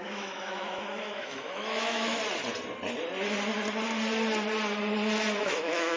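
Rally car's engine at full throttle on a dirt stage, its pitch dropping and climbing repeatedly as it passes and grows louder. The sound cuts off abruptly near the end.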